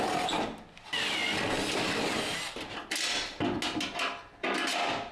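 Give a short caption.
Metalworking in a shop.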